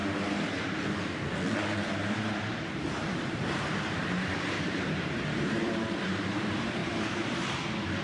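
Motocross bike engines running and revving, several overlapping engine notes rising and falling over a steady din.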